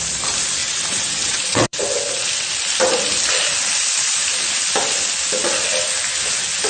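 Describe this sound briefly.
Potato and eggplant pieces frying in oil in a non-stick pan, sizzling steadily while a metal spoon stirs and scrapes them.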